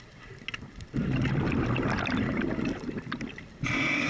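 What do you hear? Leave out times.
Diver breathing on a scuba regulator, heard underwater.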